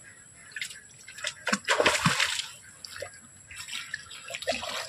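A hooked catfish thrashing at the surface of a small, shallow pool as it is pulled in on a fishing line, making irregular splashes. The loudest burst of splashing comes about two seconds in, and another run of splashes comes near the end.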